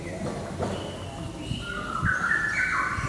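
A caged lory (nuri) calling: a run of short whistled notes stepping up and down in pitch through the second half, with a sharp shrill screech near the end.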